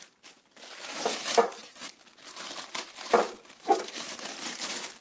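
Clear plastic wrapping crinkling as it is handled and pulled off a TV stand base: steady rustling with several louder crinkles.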